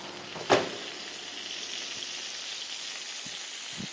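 Sausages frying in a pan: a steady sizzle, with one sharp knock under a second in.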